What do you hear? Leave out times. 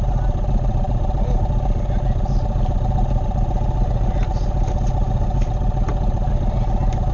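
Boat's outboard motor running steadily at low speed.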